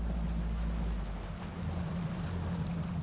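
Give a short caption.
Bass boat's outboard motor running steadily at low speed.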